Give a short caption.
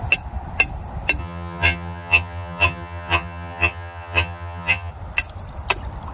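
A hammer driving a trap's anchor stake down.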